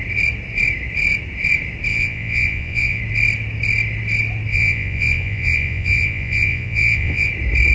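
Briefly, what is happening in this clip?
Crickets chirping in a steady, even rhythm on one high, shrill pitch.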